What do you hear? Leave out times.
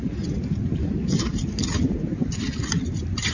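A short metal hand hoe scraping and chopping through shelly tidal mud while digging Manila clams, clinking against shells in a series of irregular strokes, over a steady low rumble.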